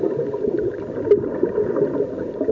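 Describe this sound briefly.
Muffled underwater sound through a camera housing: scuba divers' exhaled air bubbles from their regulators bubbling and rumbling continuously, with a faint steady hum underneath.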